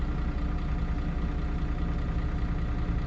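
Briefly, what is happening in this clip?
MAN 18.240 single-deck bus's six-cylinder diesel engine heard from inside the saloon.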